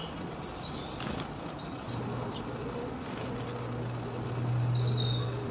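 Low, steady buzzing of a flying insect that starts about one and a half seconds in and swells near the end. Short high chirps of small birds come and go throughout.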